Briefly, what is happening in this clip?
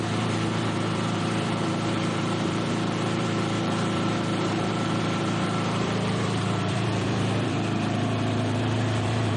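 A multi-purpose chopper-shredder machine running with a steady motor hum.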